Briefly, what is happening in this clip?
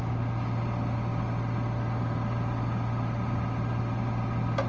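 Diesel engine of a CAT 303.5 mini excavator running steadily.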